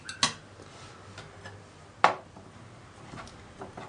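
Light clicks and knocks of tableware being handled on a table, with one sharper click about two seconds in.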